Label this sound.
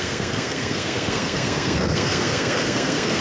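ocean waves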